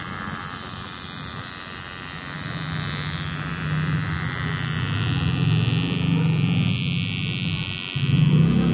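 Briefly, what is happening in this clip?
Small electric motor spinning a plastic propeller: a steady buzzing whir.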